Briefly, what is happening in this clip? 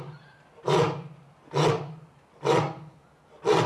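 A big cat calling.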